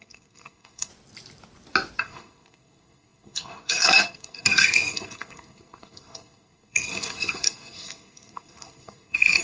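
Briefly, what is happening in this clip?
A person chewing mouthfuls of jellied meat (kholodets) close to the microphone.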